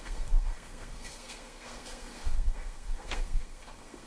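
Handling noise at a lectern as a laptop is worked: a few light clicks, with two dull low thumps, one about half a second in and one around two and a half seconds, over a faint steady hum.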